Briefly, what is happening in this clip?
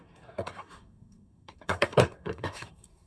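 Handling of a plastic pouch of face masks.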